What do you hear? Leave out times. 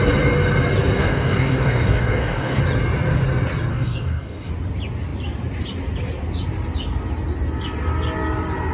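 Virginia Railway Express commuter train of bilevel passenger cars rolling away.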